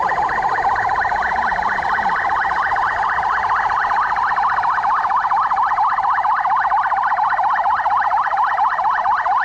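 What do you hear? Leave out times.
Several police car sirens sound together, overlapping wails that sweep up and down without a break.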